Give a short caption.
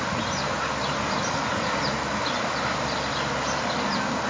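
A male common blackbird foraging in dry leaf litter: scattered light rustles and ticks of leaves being flicked, over a steady background hiss.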